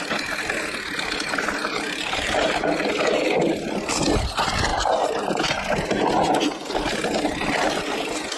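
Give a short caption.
Electric mountain bike rolling over a rough dirt trail: tyres rumbling on the ground with irregular knocks and clattering from the bike over bumps.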